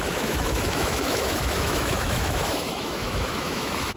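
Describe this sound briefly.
Shallow creek water running over rocks in a small riffle, a steady rushing that starts and stops abruptly.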